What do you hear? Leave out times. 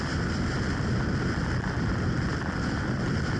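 Steady wind rush buffeting the microphone of a camera on a motorcycle at road speed, with engine and tyre noise mixed in underneath.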